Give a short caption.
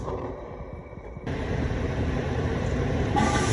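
Diced onions and green peppers sizzling in a stainless steel pot.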